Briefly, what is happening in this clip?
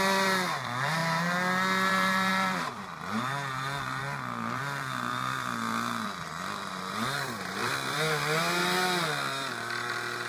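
Small glow engine of an Escapade RC model airplane running on the ground, its pitch swinging up and down over and over as the throttle is opened and closed.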